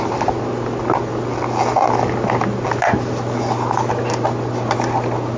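Scattered light clicks and taps of plastic parts being handled: a Stream Deck and its plastic faceplate turned over and fitted in the hands, the loudest click about two and a half seconds in. A faint steady low hum lies underneath.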